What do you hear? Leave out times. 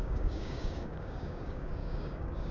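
Wind buffeting the microphone as a steady low rumble, with a few faint clicks.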